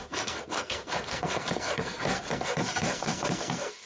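Pencil scratching across paper in rapid short strokes, as in quick sketching, fading away near the end.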